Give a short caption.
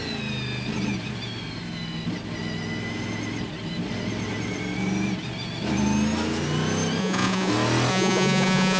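Panoz Esperante GTR-1's 6-litre V8 racing engine heard from inside the cockpit.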